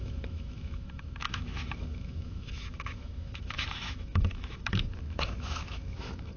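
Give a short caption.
Rustling and scraping in a hamster cage's shredded paper bedding.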